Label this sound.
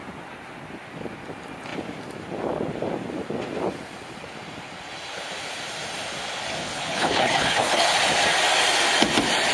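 tram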